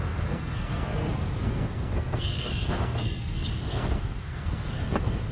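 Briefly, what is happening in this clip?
Busy motor-scooter traffic heard from the back of a moving scooter: a steady, loud low rumble of engines and road noise. A few short horn beeps from nearby motorbikes sound now and then.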